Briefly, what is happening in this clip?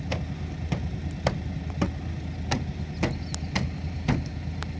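An engine running steadily with a low, even hum, with many sharp clicks and a few short chirps over it.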